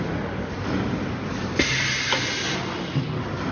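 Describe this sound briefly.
Automatic paper baking-cup forming machine cycling.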